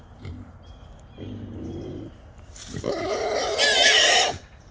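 Small feral hogs caught in a trap: a low grunt, then a loud, harsh squeal of nearly two seconds that grows louder before cutting off.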